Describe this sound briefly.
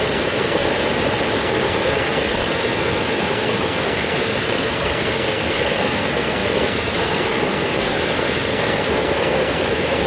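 Water spraying in a fine mist onto wet mulch: a steady, even hiss.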